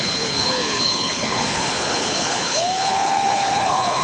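Jet airliner on a low approach over the sea, its engines whining with a steady high tone under a wash of engine noise. A crowd of people are calling out and talking over it.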